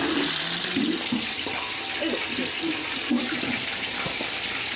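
Seasoned chicken pieces deep-frying in a wok of hot oil, with a steady, even sizzle.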